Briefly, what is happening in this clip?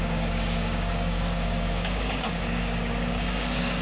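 Escorts Digmax backhoe loader's diesel engine running steadily as the digging arm works, its pitch shifting slightly. There are a few sharp knocks.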